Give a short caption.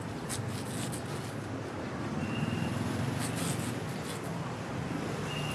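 Steady roadside traffic noise with scattered light clicks and a few short high squeaks.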